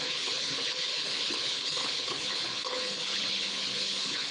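Sliced onions, green chillies and ginger-garlic paste sizzling steadily in hot oil in a pressure cooker, stirred with a spatula that scrapes against the pan, as the raw smell of the ginger-garlic paste is fried off.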